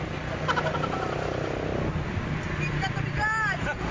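The steady low hum of a motor vehicle engine running, with short bursts of voices over it about a second in and again near the end.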